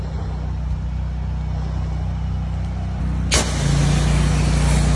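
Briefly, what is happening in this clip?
Pressure washer engine and pump running with a steady low drone.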